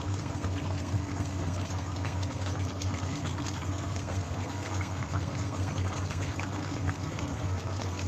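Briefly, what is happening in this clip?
Chicken kaldereta stew bubbling and simmering in a pan, a dense steady crackle of small popping bubbles as the sauce cooks down, over a steady low hum.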